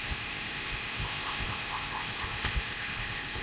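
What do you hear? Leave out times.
A 30–40 ft waterfall rushing steadily into a pool.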